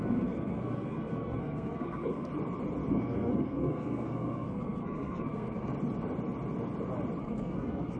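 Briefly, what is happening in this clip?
Cabin noise of a Thunderbird limited express electric train running along the line.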